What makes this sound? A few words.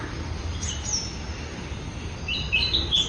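bulbul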